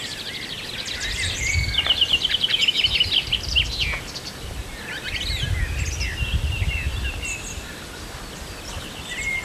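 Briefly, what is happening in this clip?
Several songbirds singing and trilling, with gusts of wind rumbling on the microphone.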